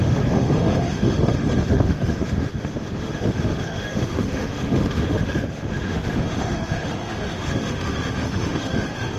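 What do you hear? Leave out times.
A drilling rig's engine running steadily at a water-well drilling site.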